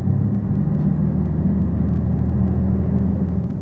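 Low, steady vehicle engine rumble that eases off slightly near the end.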